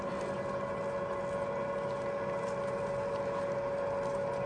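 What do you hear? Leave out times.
Quail chicks tapping and scratching on the paper lining of their brooder box: soft, irregular little ticks over a steady hum.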